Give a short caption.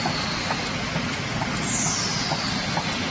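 Beverage filling line running.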